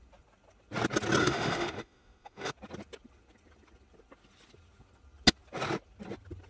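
Semco Indigo domestic sewing machine running a short stitch of about a second, then fabric rustling and scraping as the piece is handled, with a single sharp click a little before the end.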